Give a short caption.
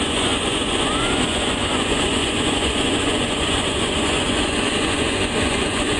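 A motor-driven inflator fan runs steadily.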